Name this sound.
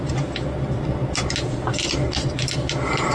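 model parts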